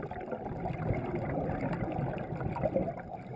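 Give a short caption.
Underwater recording of a scuba diver's regulator breathing.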